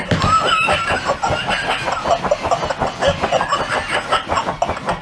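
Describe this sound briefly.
Laughing plush dog toy giving a long run of rapid, stuttering laughter.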